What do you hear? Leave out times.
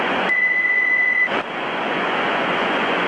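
Steady hiss of a fighter jet's cockpit radio channel.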